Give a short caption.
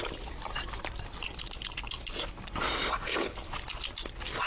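Close-up eating sounds of sheep's head meat being pulled apart and chewed: wet crunching and crackling in irregular clusters.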